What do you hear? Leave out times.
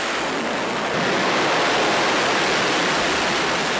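Rocket engine noise from the KSLV-II Nuri's four KRE-075 liquid-oxygen/kerosene first-stage engines at liftoff: a loud, dense rushing noise with no distinct tones.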